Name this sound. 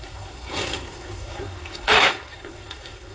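cooking pot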